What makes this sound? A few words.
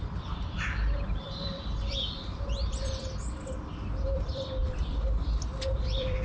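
birds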